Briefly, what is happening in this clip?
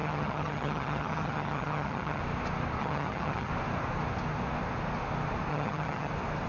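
Steady, unbroken roar of a radio-controlled model jet's turbine engine, with a faint high whine now and then.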